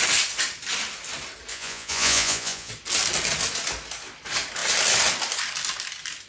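A sheet of glassine paper being wiped clean by hand: a few rubbing, scratchy strokes that stop shortly before the end.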